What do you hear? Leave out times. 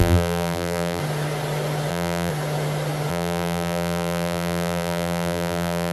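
Exhaust fan over the stove running with a steady hum.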